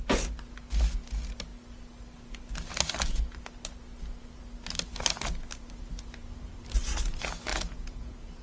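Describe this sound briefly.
Marker drawing on paper: short, irregular scratchy strokes of the tip across the sheet, over a faint steady hum.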